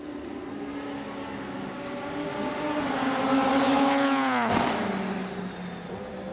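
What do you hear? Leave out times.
A Mercedes-Benz CLK AMG DTM (C209) race car's naturally aspirated 4.0-litre V8 running on track, revving up and down through the gears.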